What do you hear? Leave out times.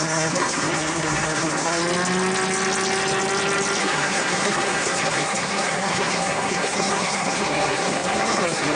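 Geared headstock of a Broadbent Schofield lathe running with its cover off, the clutch partly engaged: a steady gear whine over a hiss of oil from the feed tubes splashing on the turning gears and shafts. The whine sags slightly.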